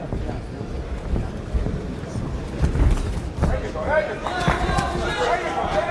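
Boxing-arena crowd noise, with a few dull thuds about two and a half seconds in. Voices calling out grow louder from about three and a half seconds in.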